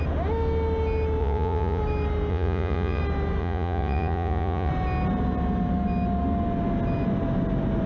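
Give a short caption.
Federal Q2B mechanical siren winding down.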